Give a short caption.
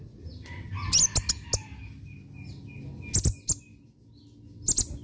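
Male kolibri ninja (Van Hasselt's sunbird) singing.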